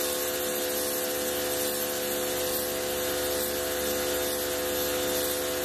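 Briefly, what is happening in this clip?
Ryobi electric pressure washer running steadily, its motor and pump giving a constant hum under the hiss of the high-pressure jet blasting dirt off a concrete floor.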